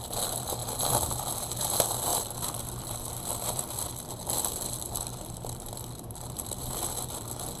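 Clear plastic packaging crinkling and rustling as hands handle a bagged bundle of velvet ribbons, with a few sharper crackles in the first couple of seconds.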